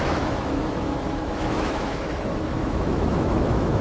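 Small sea waves breaking and washing up a pebble shore, the surf swelling and easing.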